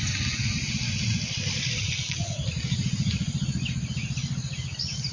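Background ambience: a steady low mechanical hum with a rapid flutter, with a few faint bird chirps over a light hiss.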